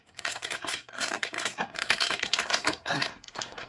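Clear plastic bag crinkling and crackling in quick, irregular clicks as an action figure is worked out of it.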